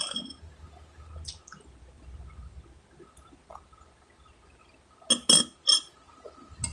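Metal spoon clinking against a glass in short, sharp taps: a few single clinks, then a quick run of three about five and a half seconds in.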